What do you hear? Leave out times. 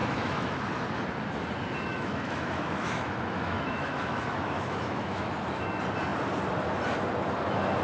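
Double-stack intermodal container train passing at track speed: steady rumble and rattle of its well cars and steel wheels on the rails, with a brief faint high tone now and then.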